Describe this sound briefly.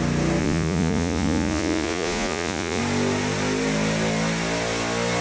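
LS3 6.2-litre V8 race engine, fed by a big carburettor on a tunnel ram intake, making a full-throttle dyno pull.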